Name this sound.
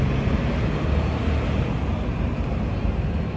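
ferry engine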